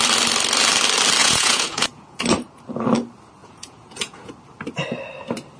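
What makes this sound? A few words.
impact driver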